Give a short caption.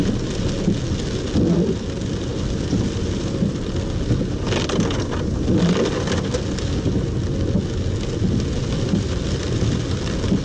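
Heavy rain drumming on a moving car's roof and windscreen, heard from inside the car as a dense, steady patter over a low rumble of tyres on the flooded road.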